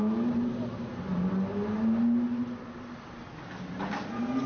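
Lamborghini Murcielago LP670-4 SV's naturally aspirated V12 accelerating away, its engine note climbing in pitch and then fading about three seconds in. Near the end, another engine's note rises as it picks up speed.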